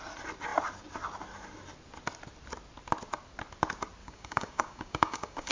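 Fingertips tapping and scratching on a cardboard product carton, faint: irregular light clicks throughout, growing more frequent in the second half, with a short rubbing scrape about half a second in.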